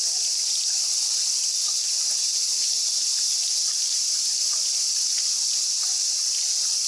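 Steady, loud, high-pitched drone of a summer cicada chorus, unbroken but for a brief gap near the end.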